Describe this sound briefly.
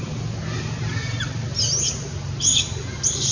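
Baby long-tailed macaque crying.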